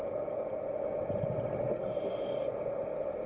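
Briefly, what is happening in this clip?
Underwater recording: a steady motor-like hum carried through the water.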